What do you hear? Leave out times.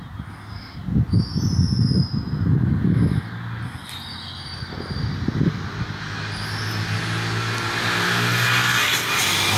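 A car driving past on the street.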